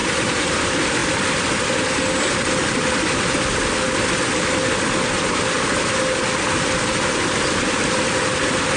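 Water poured from a metal camp mug into a Mountain House freeze-dried meal pouch, a faint steady trickle heard over a constant hiss with a faint steady tone.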